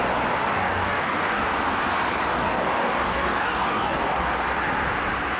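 Steady wash of distant road traffic, with a couple of faint high bird chirps.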